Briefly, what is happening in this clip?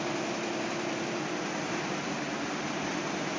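Richpeace 166 multi-head quilting and embroidery machine running, its row of needle heads stitching leather. A loud, steady mechanical noise with a constant low hum.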